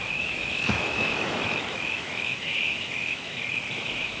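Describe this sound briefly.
Crickets chirping in a steady, high, pulsing trill.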